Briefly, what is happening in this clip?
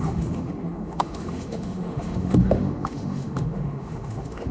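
Water lapping and splashing against a kayak's hull as it is paddled.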